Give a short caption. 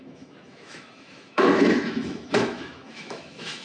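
Kitchenware being handled on a countertop.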